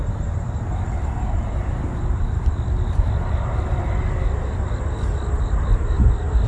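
Low, uneven rumble of wind and handling noise on a handheld phone's microphone, with a faint high-pitched pulsing in the background.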